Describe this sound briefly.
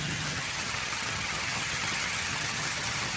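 Heavy rain pouring down steadily.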